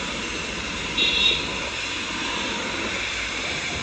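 Batter dumplings deep-frying in a wok of hot oil, a steady sizzle. A brief high-pitched tone cuts in about a second in.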